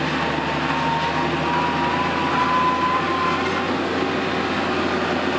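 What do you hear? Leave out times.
Case CS 130 tractor running, heard from inside its cab.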